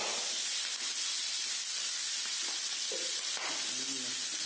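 Pork pieces sizzling steadily in hot oil in a wok, with a couple of sharp ticks as quartered red onions are dropped onto the meat.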